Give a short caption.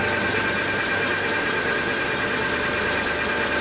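A Merseyrail Class 507/508 electric multiple unit standing at the platform, its underfloor auxiliary equipment running with a steady high whine over a low hum.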